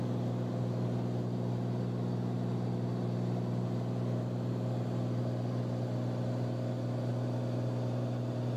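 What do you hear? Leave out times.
Cirrus SR20's piston engine and propeller running steadily in cruise flight at about 2420 rpm, heard inside the cabin as an even, low drone.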